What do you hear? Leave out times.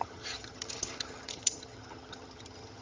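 A six-week-old cocker spaniel cross puppy playing, making faint, irregular small clicks, scratches and chewing noises.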